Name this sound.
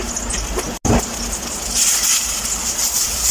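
stirring spatula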